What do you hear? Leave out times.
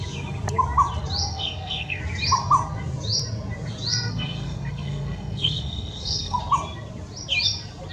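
Bird calls.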